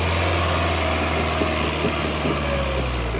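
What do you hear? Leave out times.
Diesel farm tractor engine running hard under load as it pulls a double disc harrow through dry soil, with a steady low hum. It passes close by.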